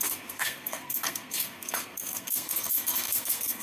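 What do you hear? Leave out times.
Steel spoon stirring a wet curd and bottle gourd mixture in a stainless steel bowl, with many irregular light clinks and scrapes of the spoon against the metal.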